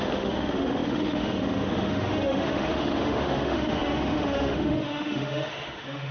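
Helicopter flying low overhead, its steady rotor and engine noise loud at first, then falling away sharply about four and a half seconds in as it moves off.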